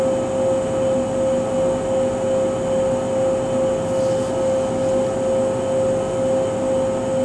pulsing drone coming from a steel box mounted on a wall in one of the attics of Grand Theater. friend unlocking doors to the balcony. (sony d50)